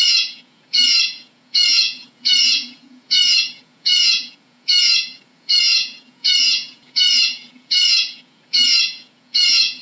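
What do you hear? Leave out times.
Eurasian bullfinch calling.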